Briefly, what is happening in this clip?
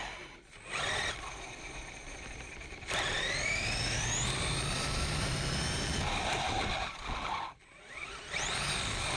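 Electric RC car's motor whining up in pitch in bursts of throttle, with tyre and road rumble, picked up by a camera riding on the car. Three short bursts come first.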